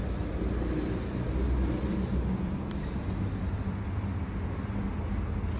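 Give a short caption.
Steady low rumble of motor traffic.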